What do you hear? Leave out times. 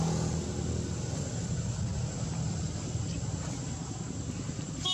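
Road traffic: vehicle and motorbike engines running steadily.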